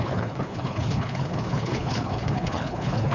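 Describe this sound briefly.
Ride in a moving train: steady rumble of the carriage with irregular clicking and clacking of the wheels over the rails.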